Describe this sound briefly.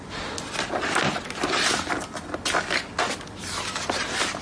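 Pages of a large wallpaper sample book being turned one after another: irregular rustles and swishes of stiff paper sheets.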